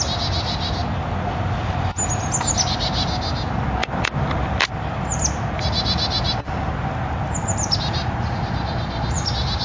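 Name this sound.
songbird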